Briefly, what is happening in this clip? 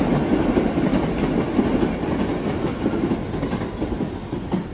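New York City Subway train cars running along elevated viaduct track close by, a steady rolling rumble of wheels on rail.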